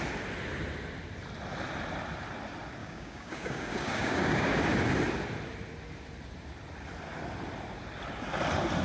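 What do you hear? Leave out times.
Small waves on a calm sea breaking and washing up a sandy beach.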